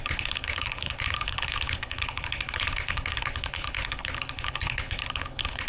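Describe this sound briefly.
Fast, continuous typing on an FBTKL mechanical keyboard built with a soldered PCB, a POM plate, Gateron Ink switches and no foam, in a top mount. The key clacks run together.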